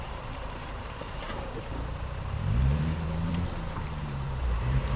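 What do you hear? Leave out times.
Land Rover Freelander's engine revving up and down again and again as it works through deep muddy ruts.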